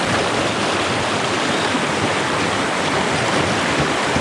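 River water rushing over rocks through white-water rapids close by: a steady, even rush with no breaks.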